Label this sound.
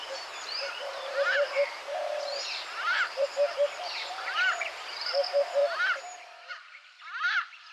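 birds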